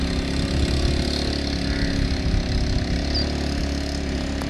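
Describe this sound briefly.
Motorboat engine running.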